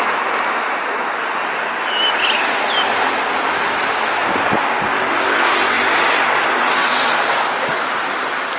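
Steady outdoor background rush with no clear single source; a low hum comes in about halfway through, and two short faint chirps sound about a quarter of the way in.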